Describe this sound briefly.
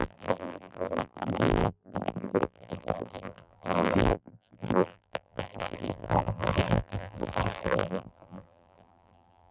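Handling noise of a phone: irregular scraping, rubbing and knocking as it is moved around and propped against a box.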